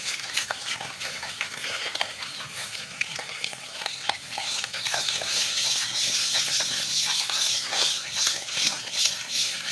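A dog eating from a steel bowl, a run of short chewing and crunching sounds on kibble and moist food.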